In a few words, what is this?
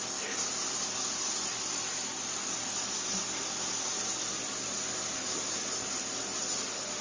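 aerosol spray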